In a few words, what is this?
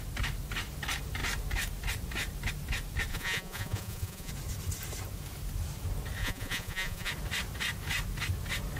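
paintbrush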